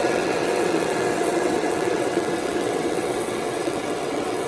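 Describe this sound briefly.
Kirby G5 upright vacuum cleaner running steadily with the carpet shampoo attachment fitted and the self-propelled drive engaged, a continuous motor noise with a faint whine.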